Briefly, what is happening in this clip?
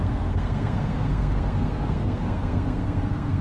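Interior running noise of a CAF Urbos 3 tram: a steady low rumble with a low hum as it rides along.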